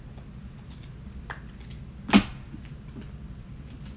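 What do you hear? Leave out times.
Scattered light clicks and taps over a low steady hum.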